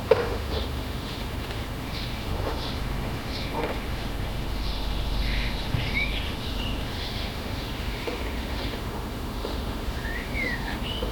Eggenberg, Graz, Österreich - Birds and more....
Nice recording from our balcony with a Zoom H4n and a Rode NTG-1